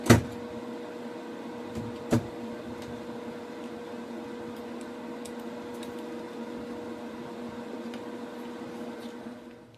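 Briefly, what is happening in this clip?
Plastic Lego pieces clicking and tapping on a tabletop as a model is handled, a few sharp clicks spread through.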